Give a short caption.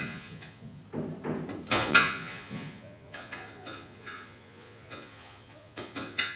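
Metal spatula scraping and clinking on a flat iron griddle (tawa) as a roti is turned and lifted, in scattered strokes.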